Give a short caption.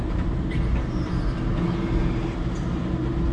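Electric forklift truck driving and maneuvering: a steady motor hum with a low rumble, and a few short knocks and rattles.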